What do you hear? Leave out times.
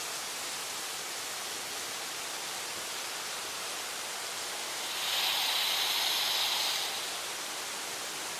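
Underground waterfall in a mine tunnel.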